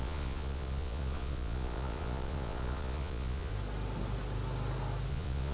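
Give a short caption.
A steady low hum.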